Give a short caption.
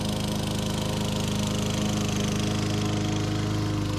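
1994 Lawn-Boy 10310 mower, repowered with a 6.5 hp Tecumseh LV195EA four-stroke engine, running steadily while mowing grass.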